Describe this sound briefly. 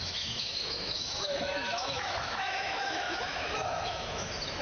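Basketball game on a hardwood gym court: a ball bouncing and sneakers squeaking as players run, with players' voices echoing in the large hall.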